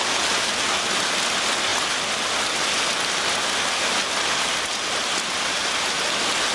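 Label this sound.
hail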